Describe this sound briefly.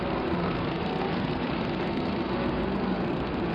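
Loud, steady jet engine noise from an Airbus A320 airliner moving along the runway, with no breaks or sudden events.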